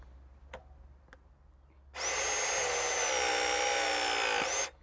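Pipe press tool running for about three seconds as its jaws crimp a 1/2-inch O-ring press elbow onto steel gas pipe, compressing it into a gas-tight seal. The motor's whine sags slightly in pitch, then cuts off suddenly when the press cycle ends; a couple of faint clicks come before it.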